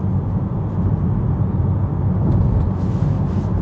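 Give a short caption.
Steady low road and tyre rumble inside the cabin of a Tesla Model 3, an electric car with no engine note, driving at town speed.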